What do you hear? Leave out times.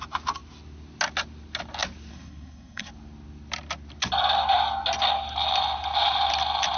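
Plastic clicks and clacks of snap-on body panels being pressed onto and pulled off a toy Lightning McQueen car, in irregular sharp knocks.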